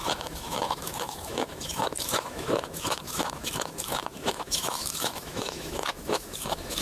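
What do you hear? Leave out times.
Crunchy biting and chewing, close to a clip-on lapel microphone.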